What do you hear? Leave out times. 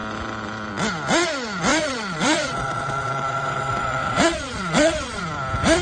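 Nitro glow engine of a 1/8-scale RC buggy idling at high pitch and blipped about a dozen times, each rev a quick jump in pitch that falls back to idle.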